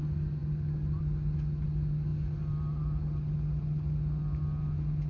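Steady low drone inside an airliner cabin just after landing, with a constant hum and faint passenger voices in the background.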